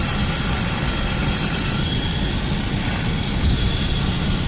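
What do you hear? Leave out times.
Wind buffeting the microphone, a constant low rumble.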